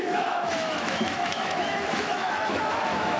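Large stadium crowd of football supporters chanting and singing together, a dense mass of voices with a wavering sung line.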